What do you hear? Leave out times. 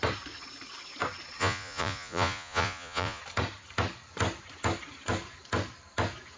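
Hammer driving nails into the wooden backrest rail of a plank bench.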